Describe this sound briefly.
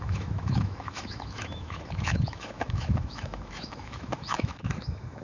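Polish Lowland Sheepdogs crunching and chewing raw carrots, with irregular sharp crunches throughout.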